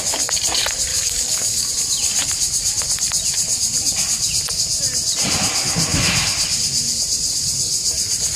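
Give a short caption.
Steady high-pitched insect chorus, with a few brief splashes and rustles from the water as a hooked fish is pulled out.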